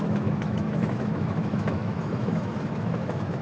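Ride-on miniature railway train running along its track: a steady low rumble with a few sharp clicks from the wheels and rails.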